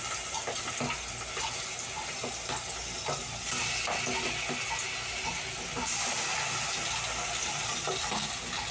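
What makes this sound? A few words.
frying food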